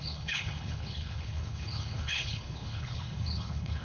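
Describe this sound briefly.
Northern bobwhite quail scratching and pecking through dry leaves and twigs, making scattered short rustles and scratches.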